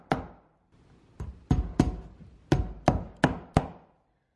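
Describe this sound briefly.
Flat hand file rasping across a leather dovetail heel to file its brass tacks flush.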